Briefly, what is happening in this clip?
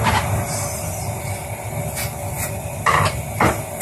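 Kitchen utensils handled on a counter.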